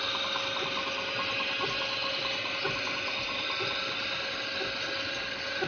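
Antique line-shaft transmission running, its flat belts turning over spoked cast-iron pulleys to drive a wooden washing machine and tumbler drum. The steady mechanical clatter carries a soft knock about once a second, and fast ticking fades out about four seconds in.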